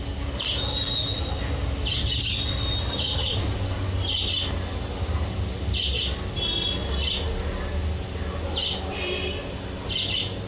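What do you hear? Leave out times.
Birds chirping.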